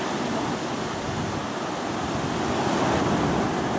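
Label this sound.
ocean waves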